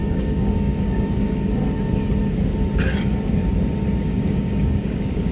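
Steady cabin noise inside an Airbus A320 taxiing after landing: a low rumble from the idling jet engines and cabin air with a constant hum. A short higher-pitched sound is heard about two and a half seconds in.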